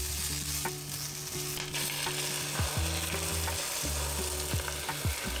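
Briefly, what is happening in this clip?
Sliced onions frying in oil in a pan, sizzling steadily with small pops and crackles, while beaten egg is poured in over them.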